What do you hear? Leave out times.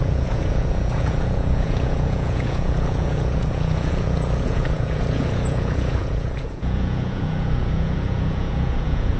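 A steady motor drone with strong low rumble.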